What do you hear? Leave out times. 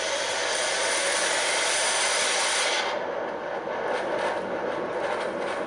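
Steam jetting at high velocity from an open vent pipe on an oil-fired Weil-McLain steam boiler: a loud, steady hiss.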